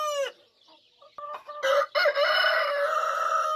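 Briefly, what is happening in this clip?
Rooster crowing over and over.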